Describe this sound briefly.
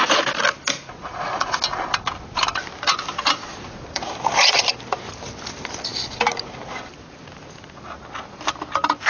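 Close-up handcraft noises: a dense, irregular run of metallic clicks, taps, scrapes and crinkles as small metal parts and a drink can are handled and worked by hand.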